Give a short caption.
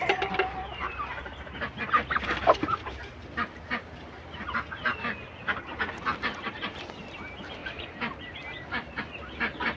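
Chickens and ducks calling.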